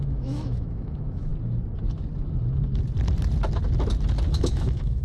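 Subaru Impreza's flat-four engine pulling hard at rally pace, heard from inside the cabin. From about three seconds in, a rapid clatter of gravel and stones is thrown against the car's underside as it runs onto a loose-gravel section.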